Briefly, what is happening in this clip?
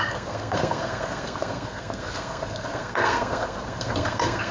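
Spatula stirring beef curry and korma masala in a non-stick karahi, with occasional sharp scrapes and taps against the pan over a steady simmering sizzle.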